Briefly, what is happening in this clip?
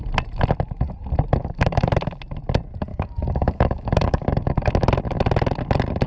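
Plastic battery-powered ride-on toy car driving over rough, grassy ground, heard from on board: dense rattling and knocking over a heavy low rumble.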